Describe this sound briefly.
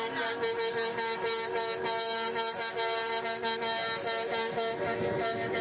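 Semi-truck air horns sounding steadily, held without a break.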